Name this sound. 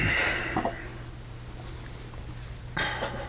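cough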